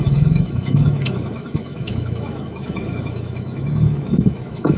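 Cabin noise of an emergency vehicle driving a training course: a low engine and road drone, with a few sharp ticks, three of them under a second apart about a second in, and more near the end.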